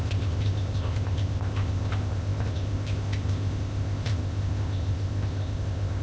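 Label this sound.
machine hum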